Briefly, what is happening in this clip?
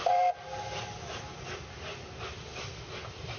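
LNER A1 Peppercorn steam locomotive 60163 Tornado working under steam.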